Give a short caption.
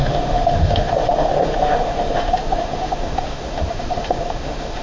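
Underwater ambience picked up by a camera submerged on a speargun: a faint steady hiss with scattered small clicks and crackles, a few sharper clicks standing out.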